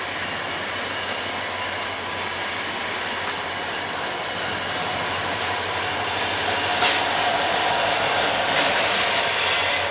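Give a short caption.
Virginia Railway Express commuter train passing close by.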